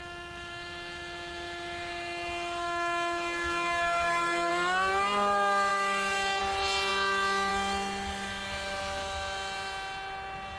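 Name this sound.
RC plane motor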